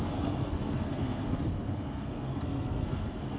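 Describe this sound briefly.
Car cabin noise while driving on a wet, snowy highway: a steady low rumble of engine and tyres on the wet road.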